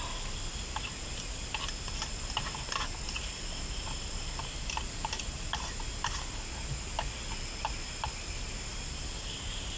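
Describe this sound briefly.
Night-time tropical jungle insect chorus: a steady high-pitched chirring, with other insect calls swelling and fading over it and a low steady rumble underneath.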